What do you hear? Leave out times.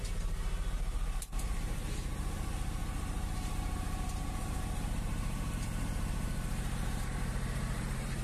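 Zetor 5011 tractor's three-cylinder diesel engine running steadily under load as it pulls a two-furrow plough, heard from the cab.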